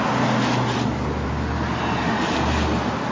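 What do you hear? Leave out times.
Car driving on a mountain road: steady engine hum and road noise, with wind on the microphone.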